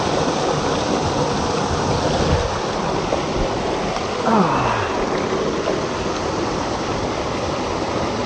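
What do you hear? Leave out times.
A small waterfall rushing steadily over rocks close by, water pouring down into a rock pool.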